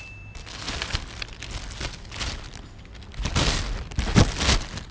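Thin plastic bag crinkling and rustling as boneless milkfish are handled inside it, strongest in a flurry of crackles past the middle. A short steady high tone stops less than a second in.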